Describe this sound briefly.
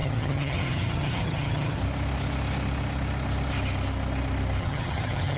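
Skid steer engine running steadily under a thin, steady whine, its note shifting a few times as the load changes.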